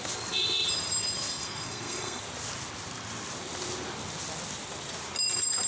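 Busy street traffic noise, with two short high-pitched sounds, one about half a second in and one near the end.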